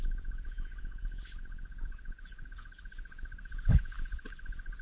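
Insects, crickets among them, trilling steadily in the bush: one fast, even pulsing trill, with fainter rapid chirping higher up, over a low steady rumble. A short dull thump comes about four seconds in.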